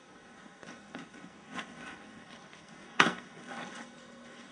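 A hand stapler snapping shut once, a little over three seconds in, fastening tinsel garland to a paper cone. A few faint ticks and rustles of the garland being handled come before it.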